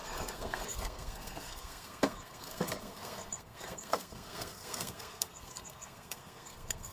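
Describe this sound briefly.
Electric RC rock crawler's motor and drivetrain whining in uneven bursts as it works over rocks.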